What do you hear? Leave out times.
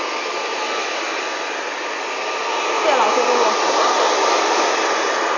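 Handheld hair dryer running steadily while blowing hair dry, an even rush of air with a faint steady whine in it.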